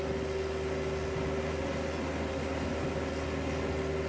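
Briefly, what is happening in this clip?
John Deere 310SE backhoe loader's 4.5-litre four-cylinder turbo diesel running steadily while the backhoe boom and bucket are worked on the hydraulics.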